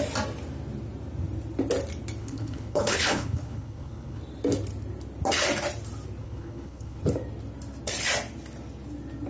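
A steel spoon scraping and clinking against a stainless steel bowl in about seven short strokes, scooping oily green chilli pickle out of the bowl into a plastic container.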